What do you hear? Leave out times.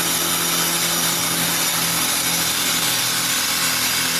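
Double-spindle CNC wood lathe turning two wooden spindles at once: a steady hiss of the cutters shaving the wood over a low, even machine hum.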